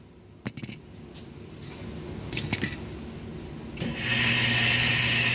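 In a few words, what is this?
target carrier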